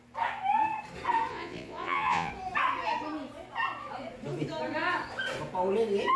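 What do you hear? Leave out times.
Several people chatting at once, with children's voices among them and a few short clicks, over a faint steady hum.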